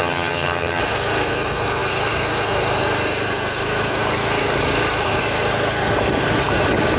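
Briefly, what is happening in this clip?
Motorcycle engine running steadily while riding, with wind rushing on the microphone.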